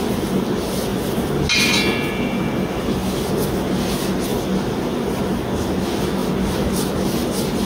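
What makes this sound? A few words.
metal clink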